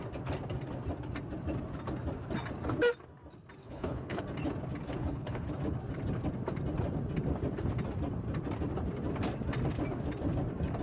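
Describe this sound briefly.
Footplate sound of the Bagnall 0-4-0 saddle-tank steam locomotive Isabel running on narrow-gauge track: a steady rumble with scattered clicks and rattles.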